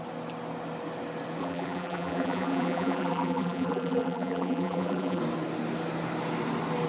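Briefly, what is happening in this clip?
British Rail Class 170 Turbostar diesel multiple unit running slowly alongside the platform on its underfloor diesel engines.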